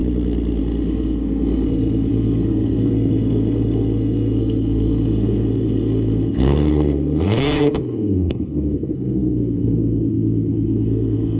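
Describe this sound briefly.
Volkswagen Mk4 GTI VR6 engine idling.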